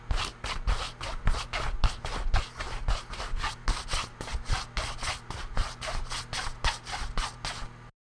Sound effects > Human sounds and actions
Sneakers scuffing across floor. Used my own sneakers
dragging, shoes, shuffling